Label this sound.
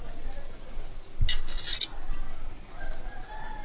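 cutlery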